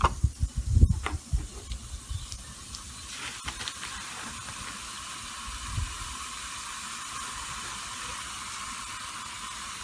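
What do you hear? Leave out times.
Steady fizzing hiss of a reacting mixture in a glass beaker.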